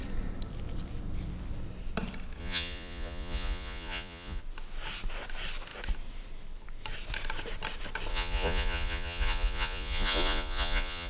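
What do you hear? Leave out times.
Hand scrubbing of a wet K98 Mauser rifle bolt.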